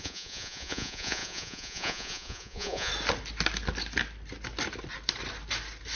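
Crinkling plastic wrap and packaging being torn and handled, with many small irregular clicks, as a sealed box of trading-card mini tins is opened.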